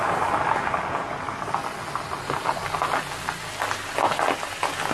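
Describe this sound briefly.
Honda CR-V's tyres crunching and popping over a gravel driveway as the SUV rolls slowly up and stops, its engine running low underneath.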